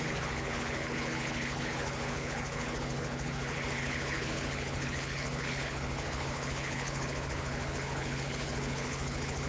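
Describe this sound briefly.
Small two-bladed helicopter running on the ground with its rotor turning, a loud, steady, even hum of engine and rotor.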